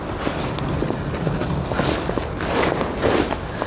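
Nylon camouflage pouches and webbing rustling as they are handled and turned, with a few light clicks from the plastic connectors.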